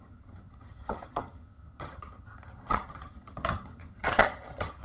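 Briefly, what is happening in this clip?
Cardboard trading-card hobby box being opened and handled.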